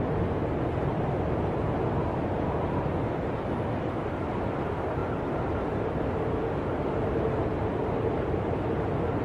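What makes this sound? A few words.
wind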